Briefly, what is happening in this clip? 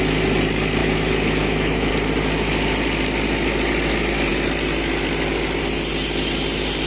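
Tractor engine running steadily, driving a mobile band sawmill, with the band saw cutting through a thick log.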